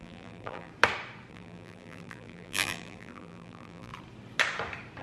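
Eggs knocked against the rim of a stainless steel mixing bowl to crack them: four sharp taps, one to two seconds apart.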